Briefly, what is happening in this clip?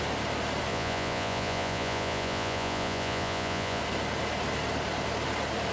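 Ford 8N tractor's four-cylinder flathead engine idling steadily.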